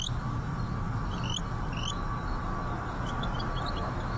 Cockroach chorus, Exxon Mobile building, Downtown Houston, Texas
Cockroaches singing like pretty birds, en masse! Recorded among them, perched in the middle of a jasmine garden - where they were hiding... Urban, insects, cars, traffic, night sounds.
Church Audio CA-14 omnis with binaural headset > Tascam DR100 MK-2
TX, USA, 29 July, ~01:00